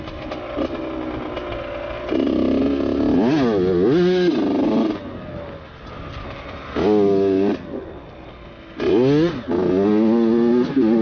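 Yamaha YZ85 two-stroke dirt bike engine being ridden, at part throttle between three harder pulls. Each pull rises in pitch as the throttle opens: a long one about a third of the way in, a short one past the middle, and another toward the end.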